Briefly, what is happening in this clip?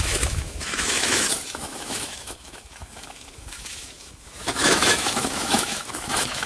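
Digging out a buried Dutch oven: foil being pulled back and a shovel scraping and digging through dry clay dirt and ashes.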